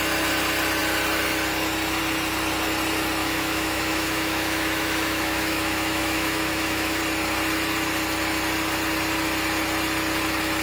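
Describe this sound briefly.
13-horsepower high-pressure sewer jetter engine running steadily at constant speed, with the hiss of the water jet, as the nozzle is worked into a drain line clogged with hardened grease.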